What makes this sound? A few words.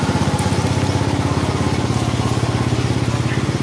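vehicle engine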